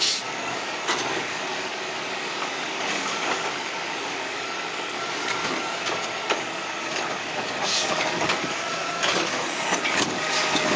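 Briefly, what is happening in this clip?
Refuse truck with a New Way Sidewinder automated side-loader arm at work: the engine and hydraulics run with a pitch that bends up and down as the arm grabs, lifts and tips a wheeled garbage cart, with several sharp knocks from the cart and arm.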